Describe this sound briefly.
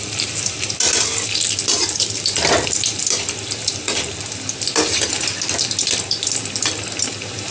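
Besan-battered potato fritters sizzling and crackling in hot oil while a perforated frying spoon turns them. A steady hiss runs under scattered sharp pops, with a few louder crackles.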